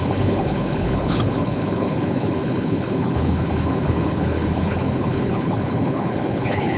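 Steady airliner cabin noise with the engines running: an even roar and hiss over a low, uneven rumble.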